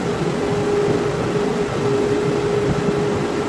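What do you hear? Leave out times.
Grizzly G0513X2BF 17-inch bandsaw running without a cut, a steady hum with one constant tone over the whir of the blade and motor.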